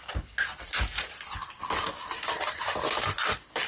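Plastic packaging of a rubber stamp set crinkling and clicking in irregular small bursts as it is opened by hand and the stamps are slid out.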